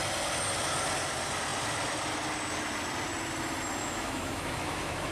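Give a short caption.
Heavy diesel semi-truck engines running steadily as big rigs pull slowly past one after another.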